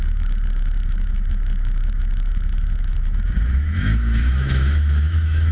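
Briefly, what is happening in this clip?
1992 Polaris Indy Lite 340 snowmobile's two-stroke engine, idling with a steady low note.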